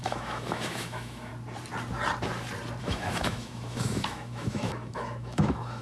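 A husky moving about with faint panting and shuffling, and one sharp knock near the end that sounds like a painful bump.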